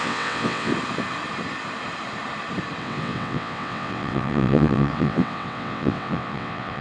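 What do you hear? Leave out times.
Electric-hauled freight train of tank wagons passing close by.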